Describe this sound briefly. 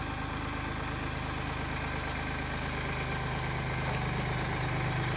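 SAME Fox crawler tractor's diesel engine running steadily at low revs as the small tracked tractor creeps along.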